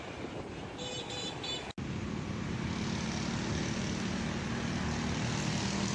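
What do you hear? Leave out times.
City street traffic of mostly small motorbikes: a steady mix of engine and road noise.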